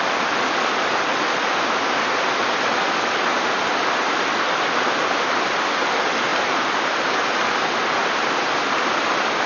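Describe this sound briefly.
Shallow rocky mountain stream pouring over small cascades and around boulders: a steady, unchanging rush of splashing water.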